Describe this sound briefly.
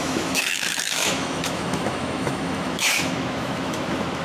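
Clear packing tape pulled off a handheld tape dispenser to seal a cardboard carton: five loud, noisy pulls.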